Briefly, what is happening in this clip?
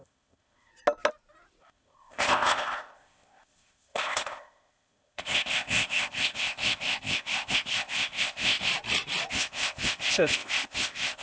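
Wooden boards handled and knocked.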